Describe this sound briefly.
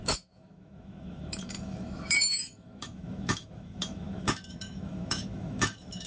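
Hand-hammer blows on steel, heading over a hot 7 mm rivet at the pivot of blacksmith tongs on the anvil without a rivet header.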